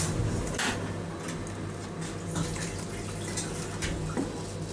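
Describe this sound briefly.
Light scratches, taps and clicks of kittens playing around a sisal scratching post and metal food bowls.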